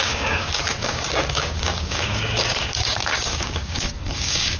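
Paper rustling and crinkling as a folded paper packet is opened and the sheets inside are handled: faint, irregular crackles and small clicks, busiest around the middle.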